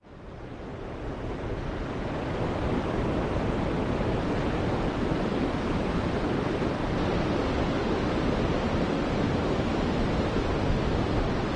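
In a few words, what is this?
ocean surf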